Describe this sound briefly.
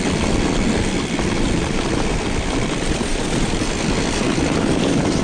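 Mountain bike rolling down a packed-snow track: a steady rushing rumble of tyre noise on the snow mixed with wind on the handlebar camera's microphone.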